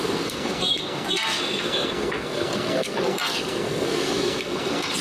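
Chow mein noodles sizzling on a large flat metal pan while two metal spatulas toss and scrape them, with several sharp metallic clinks of spatula on pan.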